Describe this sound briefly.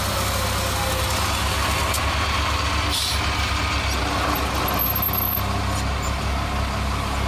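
Diesel engine of a Caterpillar 135H motor grader running steadily while finish grading.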